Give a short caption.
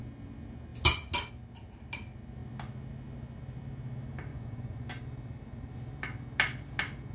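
A metal spoon clinking against glass dishes while a casserole is layered: about eighteen sharp, irregular clinks, some in quick pairs and some with a brief ring, over a steady low hum.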